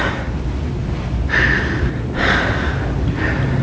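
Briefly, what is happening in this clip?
A person breathing heavily.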